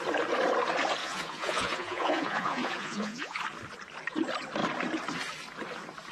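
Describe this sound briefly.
Water trickling and lapping around a canoe, with small irregular splashes and light knocks.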